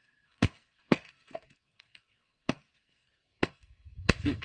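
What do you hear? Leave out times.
Machete blade chopping into a thin wooden branch.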